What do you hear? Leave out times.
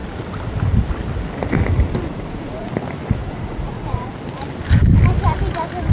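Footsteps on a wooden boardwalk: soft, irregular low thuds.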